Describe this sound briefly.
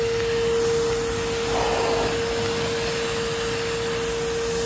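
DeWalt DXV38S wet and dry vacuum running in blow mode, air rushing out of the hose, with a steady whine held at one pitch.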